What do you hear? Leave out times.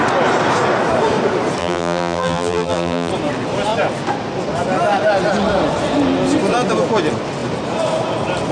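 Steady hall background noise.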